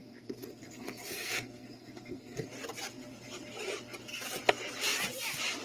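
Packing noise: a prismatic battery cell set down into a cardboard box, then a foam insert rubbing and scraping against the cardboard as it is pushed into place, with one sharp knock about four and a half seconds in.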